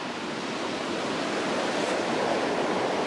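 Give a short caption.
Sea surf breaking and washing over a pebble beach.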